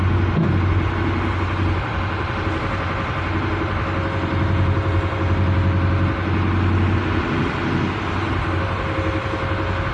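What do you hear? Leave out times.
Crane boat's engine running steadily with a constant low hum, while a faint higher tone comes and goes.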